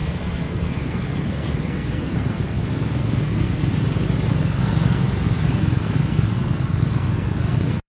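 Steady, low rumbling background noise.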